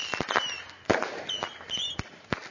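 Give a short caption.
Two fireworks cakes firing at once, the Firehawk Maximum Payload 200-gram cake and a Flag Missile cake.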